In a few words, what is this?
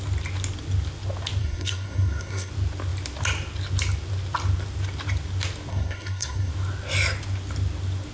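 chewing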